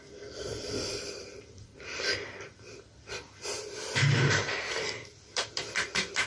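Fingertips patting face cream into the skin: a quick run of light taps, about seven a second, starting near the end. Before it come soft breathing sounds and one stronger breath.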